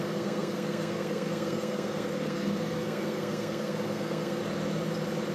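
Crane truck's engine running steadily, driving the crane's hydraulics as it hoists a load, a low even hum of several steady tones.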